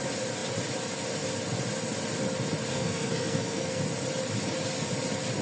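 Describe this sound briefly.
Steady drone of a fishing vessel's engine and machinery, with a constant mid-pitched hum over a low rumble.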